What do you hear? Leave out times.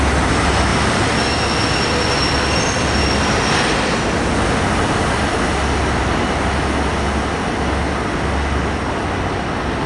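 Locomotives moving through a station.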